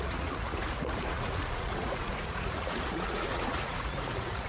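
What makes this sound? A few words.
river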